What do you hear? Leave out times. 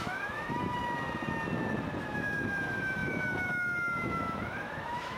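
Fire engine sirens wailing and overlapping one another.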